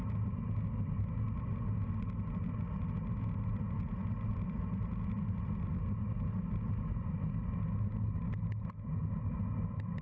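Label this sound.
wind noise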